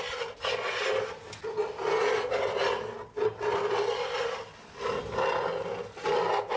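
Metal utensil scraping across the bottom of a cast-iron pot while stirring a thick roux, in repeated strokes about a second each. The bottom is scraped to keep the roux from sticking and burning.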